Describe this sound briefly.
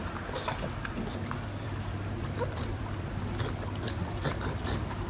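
A pug licking food off a metal spoon: irregular wet smacks and small clicks of tongue and teeth on the spoon, over a faint steady low hum.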